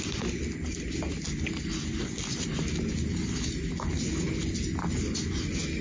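Hands squeezing and breaking apart a dried block of blue gym chalk and cornstarch: irregular crunches and crackles, with crumbs falling into a foil tray, and a few sharper snaps.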